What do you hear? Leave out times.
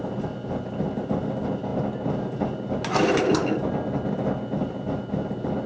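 Craftex wood lathe running with a spinning wooden blank.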